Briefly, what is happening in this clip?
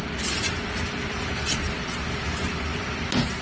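Wooden instrument frame and a thin poplar board handled on a workbench: a few light wooden ticks.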